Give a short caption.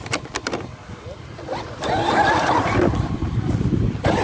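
Electric RC truck's motor whining as it drives on grass.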